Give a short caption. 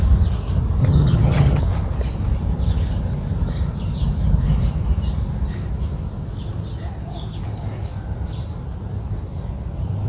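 Low rumble on a handheld phone's microphone with faint footsteps as it is carried.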